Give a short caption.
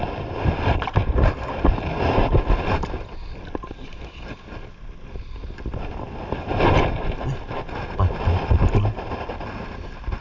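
Water slapping and gurgling against a small boat's hull, with irregular knocks and rustles from handling on board.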